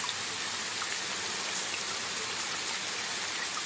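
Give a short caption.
Steady rain: an even hiss with scattered small drop ticks.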